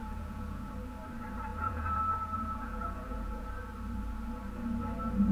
Anyksciai, Lithuania, treetop walking path
massive iron support towers of the treetop walking path. contact microphone recording.
17 October 2015, 11:30